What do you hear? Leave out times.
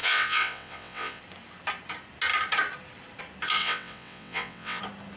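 Metal parts and hand tools clinking and clicking while a motorcycle's rear suspension link and its bolt are fitted.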